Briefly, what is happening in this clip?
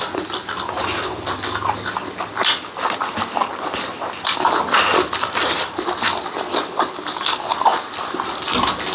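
Close-up eating sounds of a man chewing stewed beef and chicken intestines with rice: wet smacking and irregular clicks from the mouth, with no pause.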